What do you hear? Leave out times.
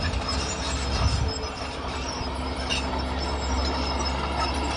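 Diesel engines of heavy earthmoving machinery, a bulldozer and a dump truck, running with a steady low drone.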